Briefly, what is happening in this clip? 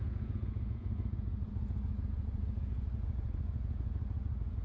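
Motorcycle engine running under way with a low rumble.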